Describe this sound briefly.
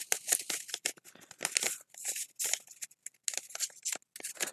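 Folded paper pieces rustling and crinkling by hand as they are fitted together and their corners creased, in quick, irregular crackles.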